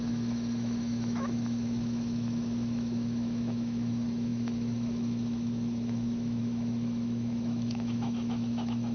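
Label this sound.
puppy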